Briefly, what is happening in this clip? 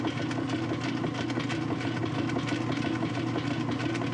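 Whirlpool direct-drive top-load washer agitating with an empty tub.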